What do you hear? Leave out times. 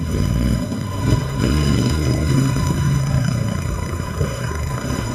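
Engine of a Chevy Blazer-based 4x4 truck running and revving as it drives in loose sand, the pitch rising and falling.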